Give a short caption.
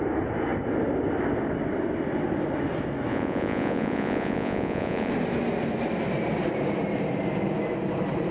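A Boeing 747-400's four jet engines at climb power just after takeoff, passing overhead and flying away. A loud, steady jet noise carries a faint whine that drops in pitch as the airliner passes.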